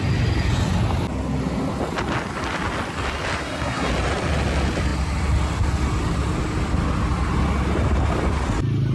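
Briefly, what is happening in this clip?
Motor scooter ride: wind buffeting the microphone over the scooter's engine and passing road traffic.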